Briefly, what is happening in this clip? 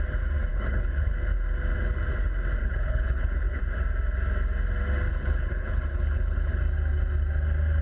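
Yamaha YXZ1000R side-by-side's three-cylinder engine running steadily under way along a dirt trail, heard from inside the cab, with the engine pitch drifting slightly up and down.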